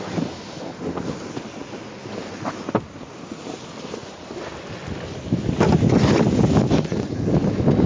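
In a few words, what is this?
wind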